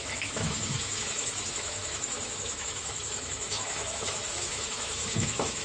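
Hot oil sizzling steadily in an iron kadai as battered chicken pakoras deep-fry. A thin, high, evenly pulsing whine runs along with it.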